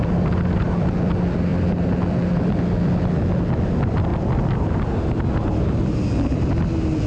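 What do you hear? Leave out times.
Honda CBR125R's single-cylinder four-stroke engine running hard at high revs, with wind rushing over the microphone.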